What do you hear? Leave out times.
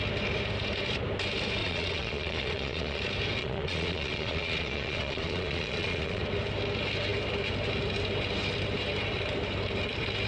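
A steady mechanical hum.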